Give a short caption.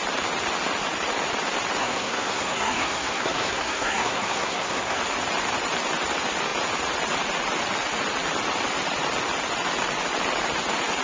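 Heavy rain falling steadily: an even, unbroken hiss of rain.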